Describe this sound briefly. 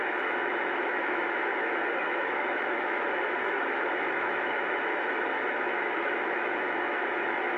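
Steady static hiss from a Bearcat CB radio's speaker, the receiver open on channel 28 (27.285 MHz AM) with no station coming through.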